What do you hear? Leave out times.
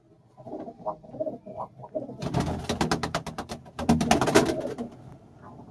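Domestic pigeons cooing in a loft.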